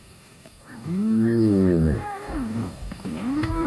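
Spotted hyenas calling while squabbling over a carcass: after a quiet second, one long call that rises and falls in pitch, then a shorter arched call near the end.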